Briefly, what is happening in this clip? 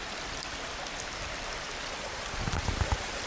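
Shallow snowmelt stream running over rocks under snowbanks, a steady rush of water.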